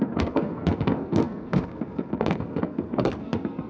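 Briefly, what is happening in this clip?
Aerial fireworks shells bursting in quick succession.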